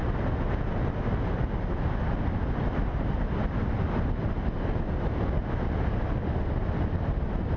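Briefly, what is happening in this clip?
Steady rush of wind on the microphone of a camera on a moving motorcycle, mixed with the motorcycle's engine and road noise.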